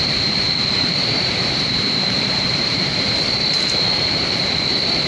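A steady, high-pitched trilling insect chorus over a low rushing background noise, with a few faint clicks in the second half.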